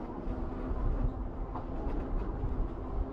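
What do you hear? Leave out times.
Electric bike's drive motor whining steadily under power.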